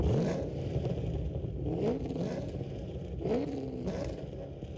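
Chevrolet Camaro Z28 7.0-litre LS7 V8 exhausts running, with about six quick throttle blips, each a short rising rev over the rumble. The blips are loudest at the start and ease off toward the end.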